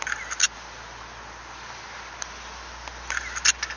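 Two short clusters of sharp clicks, one about half a second in and another near the end, over a low steady rumble of distant road traffic.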